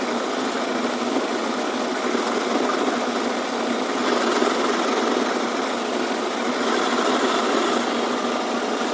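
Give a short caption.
Metal lathe running steadily.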